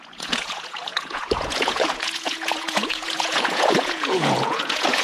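Water splashing and trickling as a hooked brook trout thrashes and is scooped into a landing net in a shallow stream, starting about half a second in.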